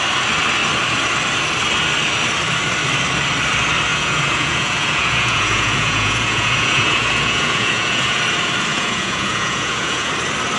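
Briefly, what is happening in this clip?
Model trains running on a model railway layout: a steady mechanical whirr of small electric motors and gearing, with wheels running on the track.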